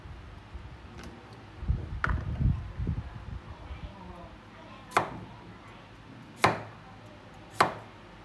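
Knife chopping carrot on a cutting board: a few low knocks about two seconds in, then three sharp chops a little over a second apart.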